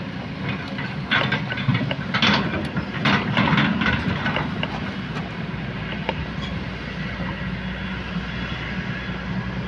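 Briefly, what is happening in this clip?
Kobelco excavator's diesel engine running steadily while it loads a dump truck.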